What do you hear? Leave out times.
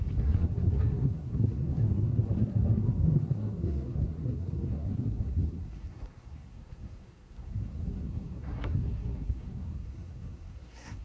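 Wind buffeting the microphone aboard a moving ice boat.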